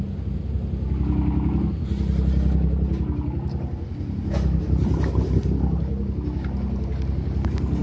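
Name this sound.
boat engine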